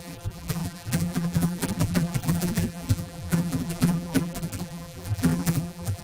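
Fingers typing on an HP laptop keyboard: a soft, irregular run of quick key clicks, several a second with short pauses between bursts.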